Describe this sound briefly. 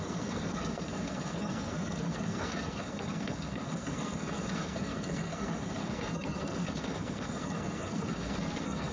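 Miniature steam locomotive running along the track, heard from the cab. A steady hiss and running noise, with frequent clicks and rattles from the wheels and running gear on the rails.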